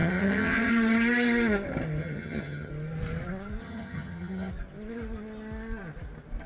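A rally car passes close at full throttle, loudest in the first two seconds. It then pulls away along the stage, its engine note dropping and climbing again several times as it shifts gear.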